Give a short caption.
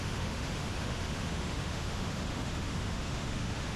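The Garonne spilling over the Bazacle weir in heavy, muddy flow: a steady, loud roar of falling and churning water with a deep rumble underneath.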